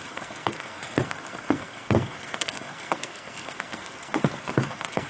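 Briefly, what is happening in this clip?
Sparse, irregular sharp taps, like drops falling onto a surface, over a faint steady hiss.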